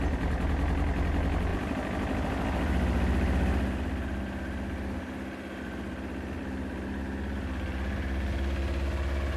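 Kawasaki ZX-9R's carburettor-fed inline-four engine idling on choke just after a cold start, its first run in a couple of months. A steady fast idle that gets a little quieter about three and a half seconds in.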